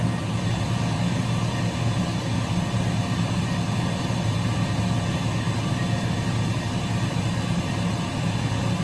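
Air compressor running with a steady low hum.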